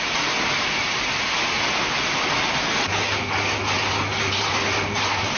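Steady background hiss, with a low steady hum starting a little past halfway and stopping near the end. A few light clicks come from multimeter probes being handled on the washing machine start capacitor's terminals.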